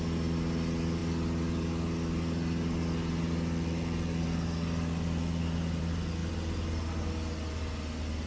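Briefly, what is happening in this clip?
Cessna 152's four-cylinder Lycoming engine and propeller running steadily in cruise, heard from inside the cabin.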